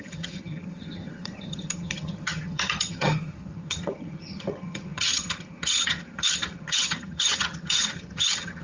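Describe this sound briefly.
Ratchet clicking as the new rear brake lever's threaded pivot pin is run in.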